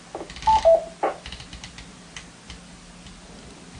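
Icom IC-7100 transceiver's front panel being worked: a couple of clicks and a short two-note beep that drops in pitch about a second in, then a run of light ticks as a knob is turned to set the RF power.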